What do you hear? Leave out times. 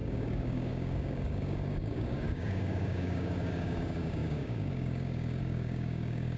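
Sport motorcycle engine, loud through a GoPro's built-in microphone.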